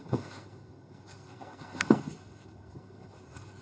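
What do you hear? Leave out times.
Boxed toy packaging being handled: a few short knocks and rustles.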